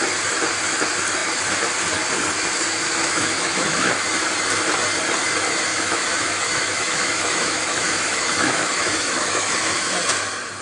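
Electric hand mixer running steadily, its beaters whirring through cake batter in a plastic bowl; it is switched off and winds down near the end.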